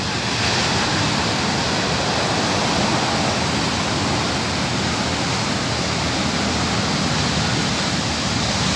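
Surf breaking and washing onto a sandy beach, a steady rushing noise that grows a little louder about half a second in.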